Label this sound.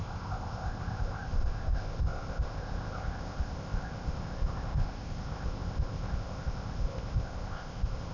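geese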